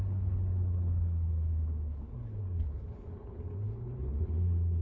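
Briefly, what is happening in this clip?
Nissan Skyline GT-R's RB26DETT twin-turbo straight-six heard from inside the cabin, pulling through the gears on a back-road drive. Its note drops and climbs again at several gear changes.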